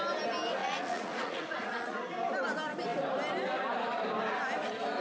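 Background chatter: several voices talking over one another, with no single clear speaker.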